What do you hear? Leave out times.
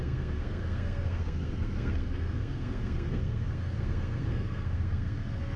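A vehicle engine running steadily without a break, a deep, even rumble with faint steady tones above it.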